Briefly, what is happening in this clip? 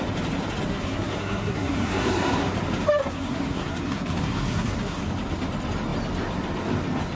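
A bus on the move: steady engine and road noise.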